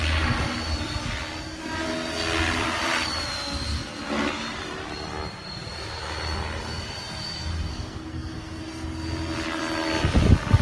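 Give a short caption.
Align T-REX 550L Dominator electric RC helicopter flying overhead: a steady high whine with rotor sound that sweeps up and down in pitch as it manoeuvres.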